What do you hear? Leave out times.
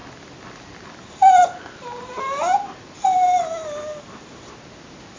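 A dog whining.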